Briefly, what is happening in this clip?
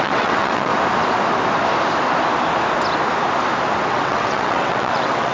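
Steady, faint city-street ambience: a constant haze of distant traffic with an analog-style hiss, and a few faint, short bird chirps now and then.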